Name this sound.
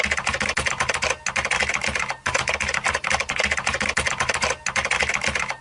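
ambience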